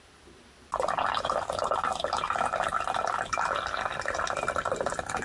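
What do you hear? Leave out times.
Water poured into a glass teapot of dried chamomile, the pitch of the pour rising as the pot fills.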